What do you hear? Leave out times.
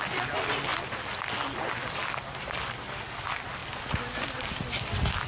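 Indistinct voices of people talking, with footsteps on a path.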